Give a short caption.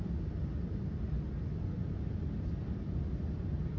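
Steady low rumble of engine and airflow noise heard inside the cabin of a Boeing 787-9 on final approach, from a window seat beside the engine.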